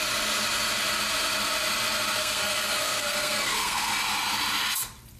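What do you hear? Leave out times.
Toilet tank fill valve refilling the cistern.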